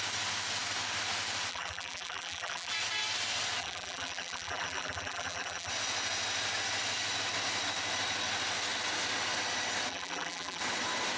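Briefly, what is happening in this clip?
Diesel-hauled passenger train approaching and running past close by.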